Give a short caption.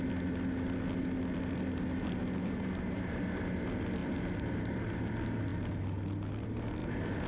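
Vehicle engine running at a steady cruising speed.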